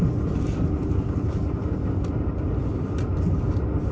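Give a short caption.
Running sound of a diesel limited express railcar heard from inside the passenger cabin: a steady low engine drone and the rumble of wheels on rail.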